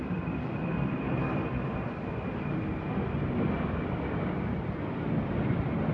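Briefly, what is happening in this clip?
Boeing 747-8's four GEnx turbofan engines at take-off thrust as the jet climbs out and passes by.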